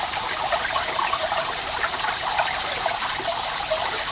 Zhonggua River, 成功里 Puli Township - Sound of water
Brook, small stream, Sound of water
Zoom H2n MS+XY+Spatial audio
27 July 2016, 13:00